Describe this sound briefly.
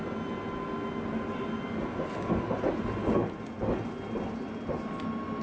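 Tram running along its track, heard from inside the front of the car, with a steady electric motor whine over the rolling noise.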